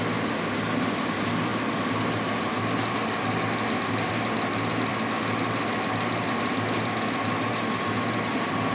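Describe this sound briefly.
De-oiled rice bran pellet mill running steadily under load, pressing bran into 5 mm pellets.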